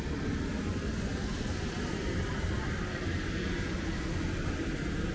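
Steady low rumble of city street ambience, with no single sound standing out.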